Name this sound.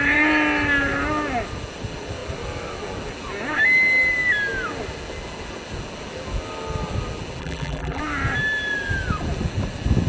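red deer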